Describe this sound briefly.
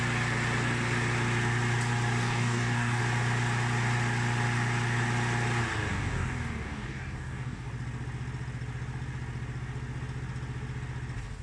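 Mountfield SP536ES mower's single-cylinder RM55 petrol engine running steadily.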